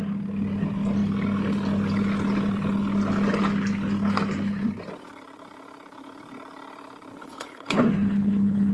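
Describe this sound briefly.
Portable mini washing machine on its wash cycle.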